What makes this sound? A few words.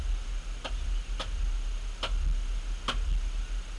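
woodworking strikes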